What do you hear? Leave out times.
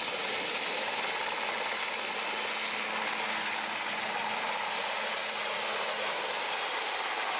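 Sikorsky S-61 twin-turbine helicopter in low flight on departure: a steady, loud rotor chop with turbine whine.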